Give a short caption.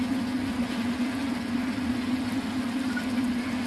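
Chicken wings sizzling in a sticky teriyaki glaze in a frying pan, over a steady low hum.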